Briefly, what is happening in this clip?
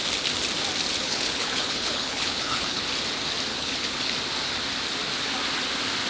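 Steady rush of water pouring and splattering from water-park fountains and spray features, like heavy rain on a deck.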